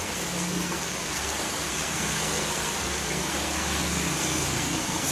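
Steady rain hiss with a faint low hum underneath, getting slightly louder near the end.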